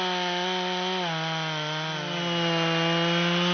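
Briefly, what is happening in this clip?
A Stihl two-stroke chainsaw revving and cutting through a log, its pitch sagging as the chain bites into the wood and holding high in two long full-throttle stretches.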